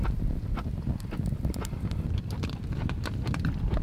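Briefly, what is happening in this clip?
Wood campfire crackling with many sharp, irregular pops, over a low rumble of wind on the microphone.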